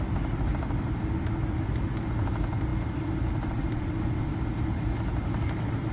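Inside the cabin of a Boeing 777-300ER taxiing after landing: a steady low rumble from the GE90 engines at idle and the wheels rolling on the taxiway, with a few faint ticks.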